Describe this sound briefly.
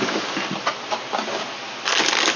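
Crinkling of the plastic bags around a model kit's runners as they are handled and lifted out of the cardboard kit box.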